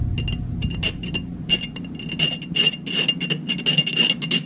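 A round chainsaw file scraping back and forth against the inside edge of a steel axe head's eye, taking off the burr. Each stroke sets the head ringing with a high, clear tone. A few scattered strokes give way to a quick, louder run from about two seconds in.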